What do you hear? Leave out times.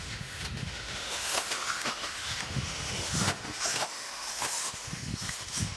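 Radio-controlled off-road buggy running on a dirt track, its motor revving up and down as it drives past.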